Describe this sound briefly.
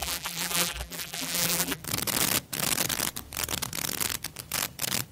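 Irregular rubbing and scratching close to the microphone, in a string of short strokes.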